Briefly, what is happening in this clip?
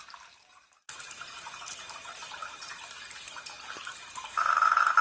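A frog calling.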